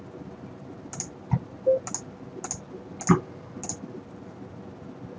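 A run of about six or seven quiet computer mouse clicks, roughly two a second, starting about a second in and stopping a little after the middle, over near silence.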